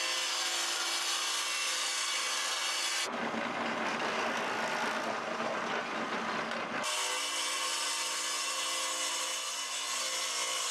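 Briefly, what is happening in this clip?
Woodshop power tools, including a benchtop thickness planer, running and cutting boards.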